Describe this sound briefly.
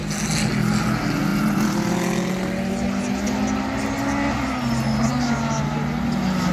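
Several GT race cars passing one after another through a corner, their engines revving up and down through gear changes as they brake in and accelerate out.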